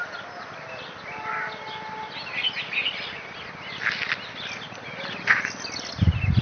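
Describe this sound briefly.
Several birds chirping and calling, short scattered notes over a faint steady background hiss.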